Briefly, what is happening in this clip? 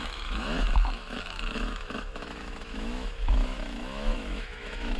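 Dirt bike engine, heard from the riding motorcycle, revving up and down with the throttle over rough ground, with knocks and clatter from the track.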